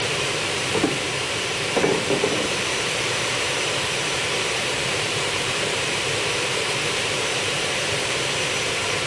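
The two carbide-tipped saw blades of a double-head aluminium cut-off saw spinning without cutting: a steady hiss with a thin high whine that dips slightly in pitch near the end.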